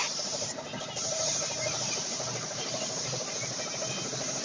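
Compressed-air paint spray gun hissing steadily while spraying a motorcycle fuel tank, with a louder burst of hiss right at the start and a brief drop about a second in.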